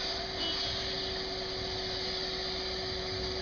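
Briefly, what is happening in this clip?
Shop vacuum running steadily with a constant whine.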